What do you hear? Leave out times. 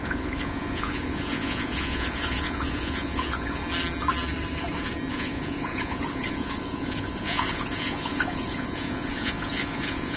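Handheld electric nail drill (e-file) with a fine bit running steadily against a big toenail, with a few light clicks along the way.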